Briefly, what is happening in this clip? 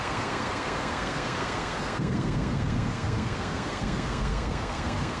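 Heavy rain pouring steadily.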